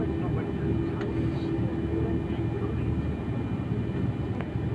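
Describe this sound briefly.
Steady cabin rumble of a jet airliner taxiing, its engines running at low power.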